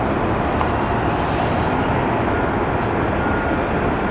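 Steady hum of distant road traffic, an even wash of noise with no single vehicle standing out.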